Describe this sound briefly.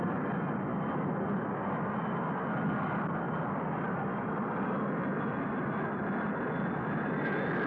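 Aircraft engine noise on a film soundtrack.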